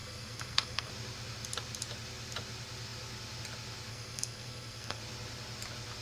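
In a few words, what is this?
mouse and keyboard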